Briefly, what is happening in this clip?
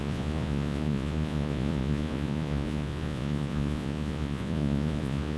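Thunder rumbling almost without a break.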